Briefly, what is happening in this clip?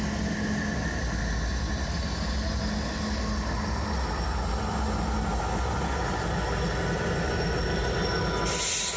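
Canadian Pacific diesel-electric locomotives, led by a GE ES44AC, approaching and passing close by at the head of a freight train.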